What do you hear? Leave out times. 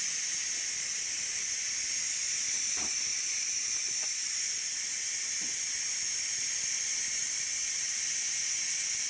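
Ninja Foodi pressure cooker's release vent opened to let off the pressure after pressure cooking.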